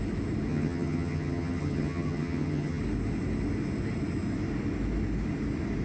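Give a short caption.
Steady roar of a Boeing 737-800's CFM56-7B turbofans and rushing airflow, heard inside the cabin on final approach, with a faint steady high whine over the low rumble.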